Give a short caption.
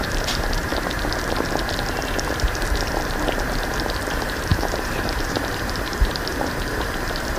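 Hot peanut soup bubbling in a pot: faint, rapid popping and crackling of small bubbles over a steady hiss.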